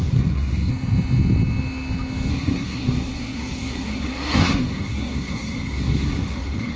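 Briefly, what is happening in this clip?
Scale RC model Bell 429 helicopter spooling up.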